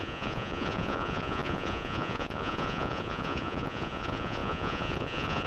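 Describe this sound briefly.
Steady wind rushing over the microphone of a camera on a moving motor scooter, with the scooter's running and road noise underneath.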